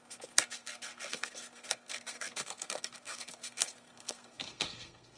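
Scissors cutting through a paper plate: a run of quick, irregular snips and crackles of the paper that stops about four and a half seconds in.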